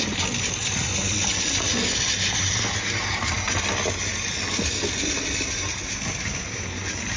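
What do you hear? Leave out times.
Battery-powered toy train running on blue plastic track, a steady whirring rattle.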